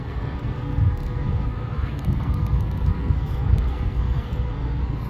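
Low rumble of a train at the station, with faint steady whines above it.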